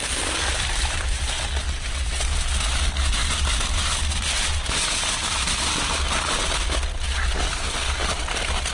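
Aluminium foil being crumpled and pressed by hand around a motorcycle exhaust silencer: a dense, irregular crinkling and crackling, over a low steady rumble.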